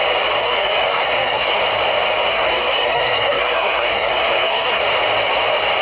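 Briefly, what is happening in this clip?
CRE 8900 CB radio receiver on channel 22 (27.225 MHz) putting out a steady, unbroken static hiss through its speaker. The squelch is open and no voice is coming through.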